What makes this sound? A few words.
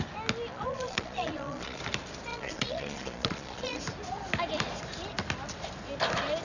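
basketball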